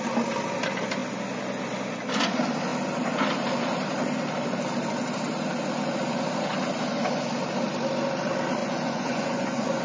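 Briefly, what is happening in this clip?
Diesel engines of a JCB backhoe loader and a Swaraj tractor running steadily while the backhoe digs and loads soil into the tractor's trolley. A few sharp knocks come through.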